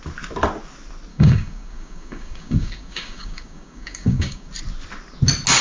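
Slow footsteps on a littered floor, a dull thud about once a second, with a sharper crunch underfoot near the end.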